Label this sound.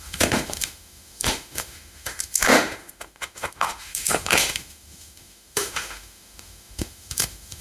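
plastic wrap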